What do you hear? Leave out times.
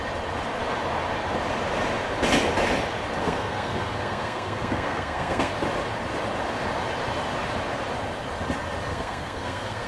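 Double-decker express train running at speed, heard at its open door: a steady rush of wind and wheel rumble, broken by sharp clatters of wheels over rail joints and points.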